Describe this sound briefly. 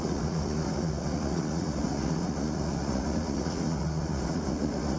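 Formule MTX racing car's carburetted engine, with open intake trumpets, idling steadily just after a basic carburettor setup.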